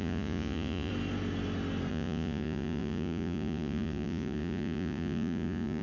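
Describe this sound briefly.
Off-road vehicle engine running under load, the revs rising and falling again and again.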